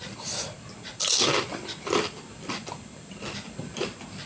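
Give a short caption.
Crisp panipuri (golgappa) shells cracking and being chewed close to the microphone, in scattered sharp crunches with quiet gaps between.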